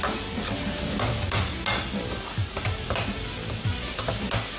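A spatula stirring fried onions and ginger-garlic paste in a wok, knocking against the pan in several sharp, uneven clicks over a steady low sizzle of frying.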